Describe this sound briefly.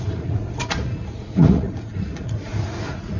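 Light clicks and knocks of a compression tester's hose and threaded adapter being fitted into an engine's spark-plug well by hand.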